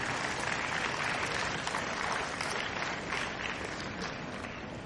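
Audience applauding, swelling at the start and thinning out toward the end.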